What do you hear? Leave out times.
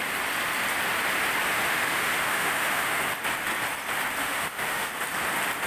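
Heavy rain falling on a corrugated roof and pouring off its edge.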